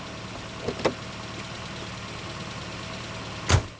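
Tata Sumo police jeep's engine idling steadily, with two light clicks about a second in and a single louder thump near the end.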